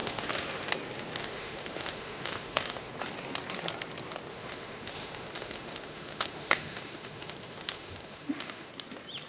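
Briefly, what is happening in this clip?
Bonfire crackling: sharp, irregular pops and snaps over a steady high hiss, growing fainter throughout.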